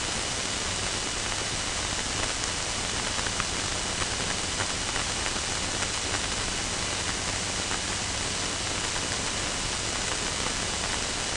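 Loud steady hiss from a poorly set-up microphone, an even static-like rush with a low hum underneath.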